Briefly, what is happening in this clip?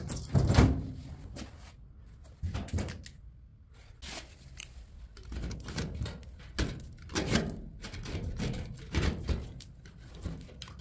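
Irregular thuds and knocks, some with a short scrape, from hand work on the truck's sheet-metal body.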